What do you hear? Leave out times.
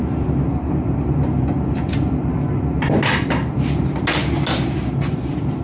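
Scattered sharp clicks and knocks of a laser printer's plastic panels and parts being handled and fitted, a dozen or so at irregular intervals, over a steady low hum.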